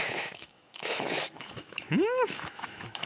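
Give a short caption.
Two slurps of cold squid mulhoe broth drunk from the lip of a plastic container.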